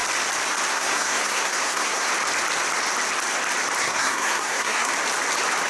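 Congregation and the standing group applauding: a steady round of hand clapping.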